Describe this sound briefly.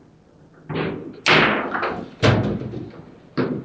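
Foosball table in fast play.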